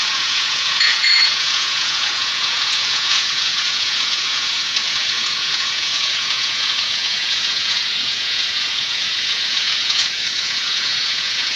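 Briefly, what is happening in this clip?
Diced potato, onion and beef sizzling steadily in a frying pan while being stirred with a spatula.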